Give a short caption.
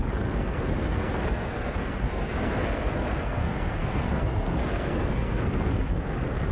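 Airflow of a paraglider in flight rushing and buffeting over an action camera's microphone: loud, steady wind noise, heaviest in the low end.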